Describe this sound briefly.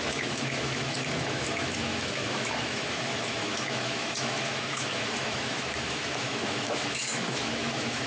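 Close-up eating sounds: irregular crunches, smacks and sharp clicks from crispy fried duck being chewed, over a faint steady hum.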